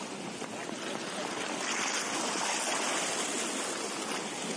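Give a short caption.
Sea surf washing and splashing against a line of rusty iron posts, with wind buffeting the microphone.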